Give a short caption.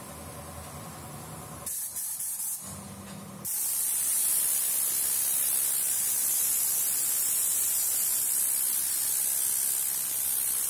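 Tornador compressed-air cleaning gun blasting cleaning fluid against a car's fabric headliner to lift out the dirt.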